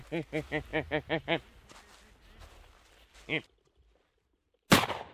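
A single shot from a black-powder percussion shotgun about four and a half seconds in, the loudest sound, sharp with a short fading tail. Before it come a quick run of about eight short voiced calls and a brief laugh.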